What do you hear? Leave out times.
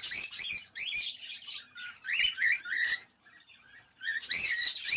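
Cockatiels chattering and calling: bouts of rapid, high-pitched warbling and chirping notes broken by brief pauses.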